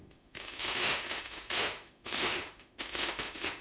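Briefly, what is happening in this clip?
Cardboard packaging inserts being handled: irregular scraping, rustling and light knocks in bursts with short pauses as the pieces are lifted and shifted and an accessory is pulled from the box.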